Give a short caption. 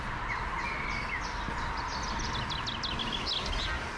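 Songbirds chirping and trilling in short phrases over steady outdoor background noise, with a low rumble underneath.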